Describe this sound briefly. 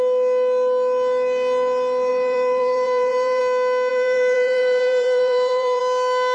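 Federal Signal 508 rotating electromechanical tornado siren sounding its steady alert tone, held at one pitch.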